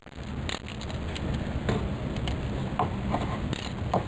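Socket extension and wrench clicking against metal while the replacement spark plug is tightened into its thread-repair insert in the cylinder head: a handful of sharp, irregularly spaced clicks, the loudest about three seconds in.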